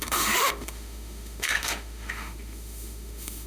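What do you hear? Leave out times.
Zipper on a silicone pop-it pouch being pulled in short strokes.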